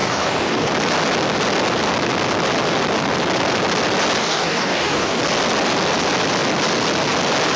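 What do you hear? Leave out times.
A moving car's steady wind and road noise, loud and unbroken, with wind blowing across the phone's microphone.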